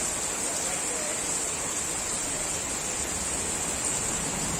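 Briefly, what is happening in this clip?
Heavy rain pouring steadily, an even hiss.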